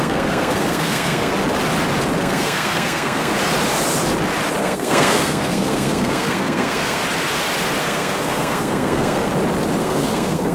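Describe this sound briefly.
Wind rushing over the microphone of a camera riding down a groomed ski slope, mixed with the steady hiss of edges sliding on packed snow. There are a few brief louder surges.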